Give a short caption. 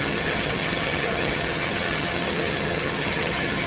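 Ninja Foodi Grill running in Air Crisp mode at 390°F mid-cook: its fan blows a steady rush of air with a low hum under it.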